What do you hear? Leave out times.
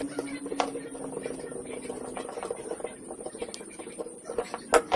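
Small scrapes and clicks of a screwdriver working at the plastic base of a rice cooker.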